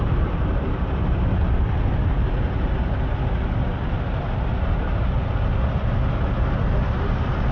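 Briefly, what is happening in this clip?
A motor vehicle running steadily.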